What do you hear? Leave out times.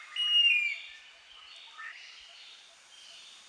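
Silver-breasted broadbill calling.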